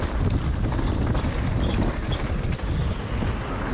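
Wind rushing over a GoPro's microphone while a mountain bike rides fast downhill. Many small knocks and rattles come from the bike over rough ground.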